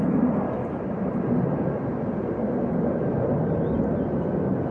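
Steady outdoor background noise: an even, unbroken rumble with no distinct events.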